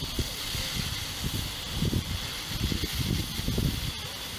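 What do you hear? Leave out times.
Miniature steam locomotive whistles: two short high toots.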